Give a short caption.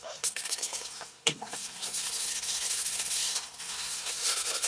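Hand scrubbing of the cast-iron slideways of an Atlas 7B metal shaper, with a cloth rag and a green abrasive pad rubbing back and forth on the metal.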